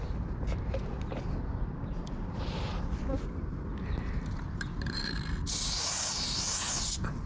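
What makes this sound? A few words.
spray can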